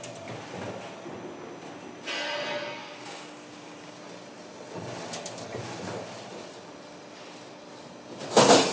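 Steel sheet metal on a cable tray roll forming line clattering over a roller conveyor as it feeds through a press. There is a ringing metallic clang about two seconds in and a sharp, loud metal bang with ringing near the end.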